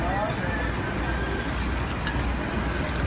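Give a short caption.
Street traffic rumbling steadily, with voices in the background and a few sharp knocks from spray cans and metal lids being handled and set down on the painting table.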